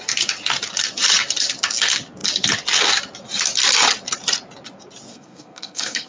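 Allen & Ginter X trading card pack wrapper being torn open by hand, a run of crinkling, tearing rustles.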